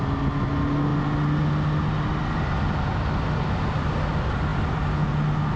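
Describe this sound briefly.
Kawasaki H2 motorcycle riding at a steady road speed.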